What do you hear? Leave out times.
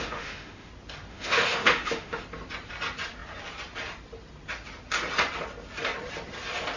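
Scissors snipping through a sheet of construction paper in many short, irregular cuts, with the paper rustling as it is twisted and turned to follow curved, drippy lines.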